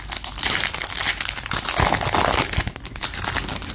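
Foil wrapper of a Panini Contenders football card pack being torn open and crinkled by hand: dense crackling and rustling, loudest about two seconds in and tapering off near the end.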